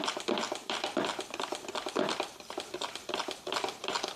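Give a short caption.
A wooden stir stick mixing thick white primer in a paint can before use.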